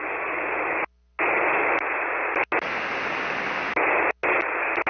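Shortwave receiver hiss and static from an empty 40-metre SSB channel, cut off sharply above about 3 kHz: the other station has faded out. The hiss drops out briefly about a second in and again, more briefly, about four seconds in, with a few sharp clicks.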